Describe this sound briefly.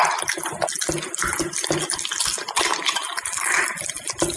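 Italian greyhound eating raw minced duck from a pottery bowl: a continuous run of wet smacking, chewing and licking clicks.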